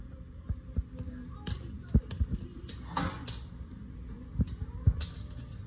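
A metal spoon stirring and scraping through shredded red cabbage and sausage in a pot, knocking against the pot several times at irregular moments. A steady low hum runs underneath.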